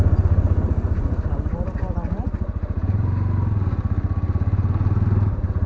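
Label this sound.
motorcycle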